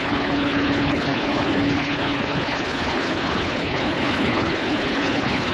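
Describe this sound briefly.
Steady rushing noise of wind.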